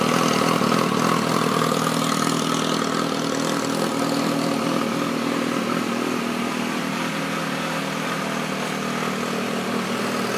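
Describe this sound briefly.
Suzuki GSR 750's inline-four engine idling steadily.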